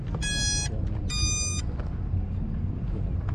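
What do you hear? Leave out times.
FPV quadcopter's motor controllers sounding their startup tones through the motors: a quick run of short tones.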